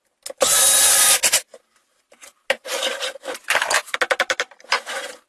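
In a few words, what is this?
cordless drill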